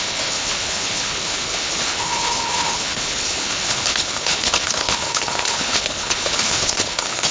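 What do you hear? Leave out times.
Sliced onions sizzling in hot oil in a stainless steel pressure cooker: a steady hiss.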